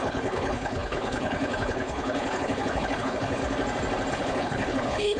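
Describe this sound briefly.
TVS Sport motorcycle's single-cylinder engine idling steadily with no battery fitted.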